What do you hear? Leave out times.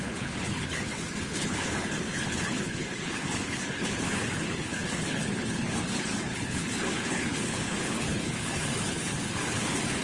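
Container flatcars of a freight train rolling past, the wheels clattering over rail joints in a steady, continuous rumble.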